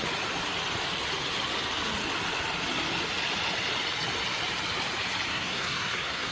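Small rocky forest stream running over stones: a steady, even rush of water.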